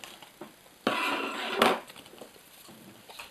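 A paper sticker packet and its stickers rustling in the hands as the freshly cut-open packet is emptied, with one rustle of about a second near the middle and a few light clicks around it.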